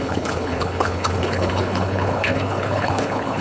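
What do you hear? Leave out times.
European badger chewing and crunching chips close up, a run of quick, irregular wet clicks and crunches from its jaws, over a faint steady low hum.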